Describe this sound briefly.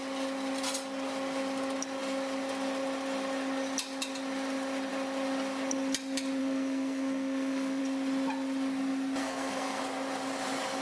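Noodle-making machine running: a steady motor hum with a constant tone.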